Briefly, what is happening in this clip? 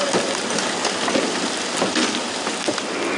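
A car on fire: a steady hiss of flames with scattered sharp cracks and pops.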